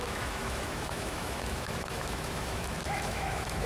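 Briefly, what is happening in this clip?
Steady rain falling, with scattered sharp drips tapping close by.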